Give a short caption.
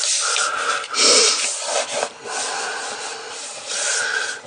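Paper rustling as the pages of a printed instruction booklet are turned and smoothed flat by hand.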